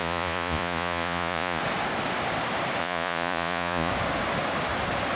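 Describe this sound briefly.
Whitewater rapids of a mountain river rushing steadily over boulders.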